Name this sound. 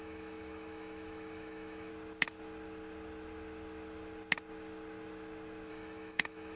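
computer mouse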